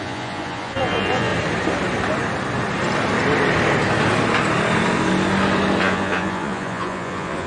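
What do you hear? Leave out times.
Busy street ambience: steady road traffic with people talking nearby.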